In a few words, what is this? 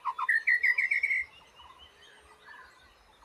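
songbird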